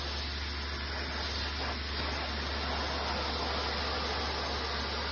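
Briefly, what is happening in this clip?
Pressure washer spraying wooden deck boards: a steady hiss of the water jet on the wood over a low, constant machine hum.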